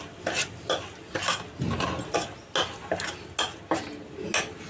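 Metal spoon scraping and clinking against a stainless steel bowl while stirring semolina, milk powder and milk into a thick wet batter, in short strokes about two a second.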